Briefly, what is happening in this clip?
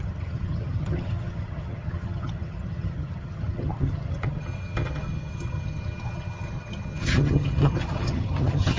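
Steady low hum of the boat's twin Mercury Verado V8 outboards idling, with knocks against the hull. A high electric whine comes and goes.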